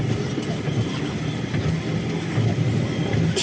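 Low, steady rumble of a moving vehicle heard from inside it, with a brief hiss near the end.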